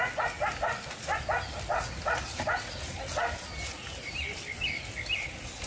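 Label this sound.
animal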